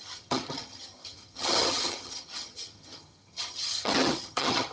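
Plastic rear cover of an LED TV being lifted off and set down: a knock, a longer scraping rustle of plastic, then two loud knocks near the end.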